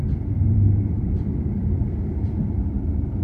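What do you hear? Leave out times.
Maserati sedan driving, heard from inside the cabin: a low engine and road rumble that swells and eases with the throttle.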